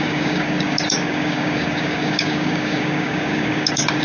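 Computer mouse clicks while navigating menus: a pair about a second in, a single click near the middle and another pair at the end, over near silence with a faint steady hum.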